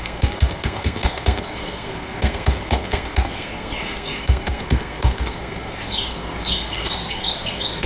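Computer keyboard typing in short runs of quick keystrokes, with pauses between the runs.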